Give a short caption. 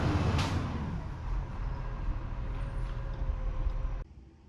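Side-loading garbage truck's diesel engine running as the truck drives off, its pitch rising as it pulls away.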